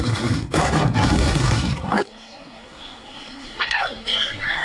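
A loud animal call lasting about two seconds, cut off abruptly, followed by quieter bird calls with short sweeping notes and held whistling tones near the end.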